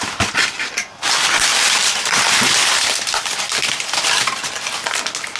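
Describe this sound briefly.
Plastic packaging crinkled and rustled by hand as items are unwrapped.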